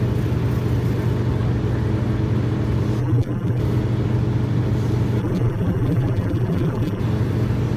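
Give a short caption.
Steady low hum of a running motor, with a few light clinks of metal hand tools being picked up and set down among other tools.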